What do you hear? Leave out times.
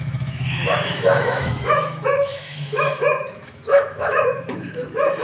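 A dog barks again and again in quick runs of short barks.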